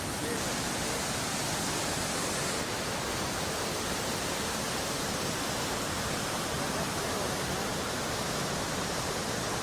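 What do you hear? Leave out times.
Muddy floodwater rushing through a flooded creek channel and pouring out of a concrete culvert.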